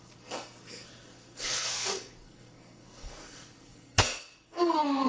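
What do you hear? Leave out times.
Kitchen-counter handling.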